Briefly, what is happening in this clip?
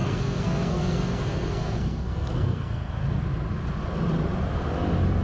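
Motor scooter engine riding along under a steady low wind rumble on a helmet-mounted microphone.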